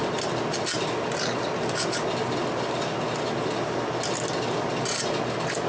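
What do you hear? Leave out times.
Varnished copper lead wire of a subwoofer voice coil being scraped clean by hand: dozens of short, sharp scratches at an uneven pace, some in quick clusters. The varnish is being stripped from the wire ends so the coil's resistance can be measured.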